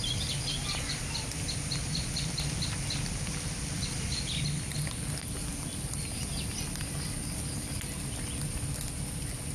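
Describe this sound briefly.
Outdoor nature ambience.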